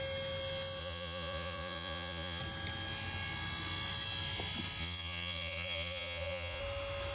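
Dump trailer's electric-hydraulic pump running steadily to raise the bed, a constant whine over a low hum.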